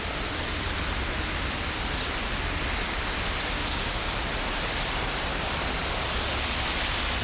Parque de la Ciudadela, Passeig de Picasso, Barcelona, Spain - Parc de la Ciutadella Fountain
Recording of water made during World Listening Day.
18 July 2015, 12:43